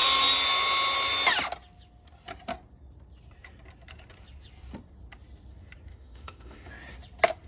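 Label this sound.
track saw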